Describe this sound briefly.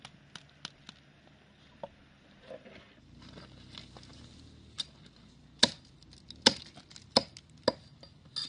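Sharp chops of a blade cutting dried broom-plant stems against a wooden block, with dry rustling and small ticks of the stalks between strokes.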